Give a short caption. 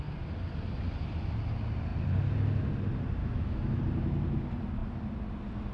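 Highway traffic passing: a semi-truck pulling a tanker trailer goes by close.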